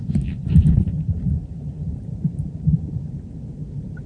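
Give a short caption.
Stream water heard through a camera held underwater: a steady, muffled low rumble.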